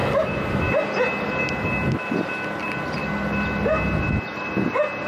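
Metra commuter train of bilevel coaches rumbling away down the track, the wheel noise thinning out. A dog barks repeatedly in short, rising yelps over it, and a faint steady high tone runs underneath.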